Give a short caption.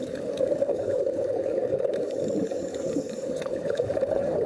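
Underwater sound picked up through a camera housing: a steady muffled rushing of water.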